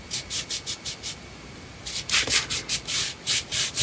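Fingertips rubbing quickly back and forth over cardstock, faint, about six short strokes a second, pressing a freshly glued flap down flush along the fold so it sticks. The rubbing stops for under a second about a second in, then resumes a little louder.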